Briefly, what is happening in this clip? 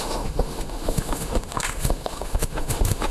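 Close-miked chewing and crunching of a meal of cauliflower fry, rice and boiled egg eaten by hand, with wet mouth clicks and smacks throughout.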